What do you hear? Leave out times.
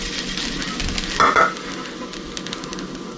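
Fried rice sizzling faintly and being stirred and scraped with a spatula in a hot nonstick pan.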